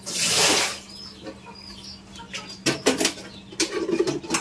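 Kitchen handling noises: a short rush of noise under a second long near the start, then a few light knocks, over a steady low hum, with faint bird chirps in the background.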